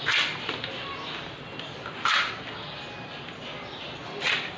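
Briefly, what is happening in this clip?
Elephant apples (chalta) being sliced on a boti, the curved floor-mounted blade.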